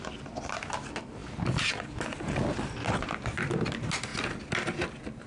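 Tarot cards being slid back into a deck by hand: light, irregular clicks and rustles of card stock.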